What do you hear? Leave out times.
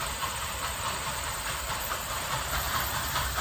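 Nickel Plate 765, a 2-8-4 Berkshire steam locomotive, approaching while working a train upgrade.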